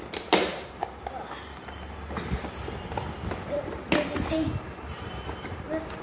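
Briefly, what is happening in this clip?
A cardboard toy box being opened by hand.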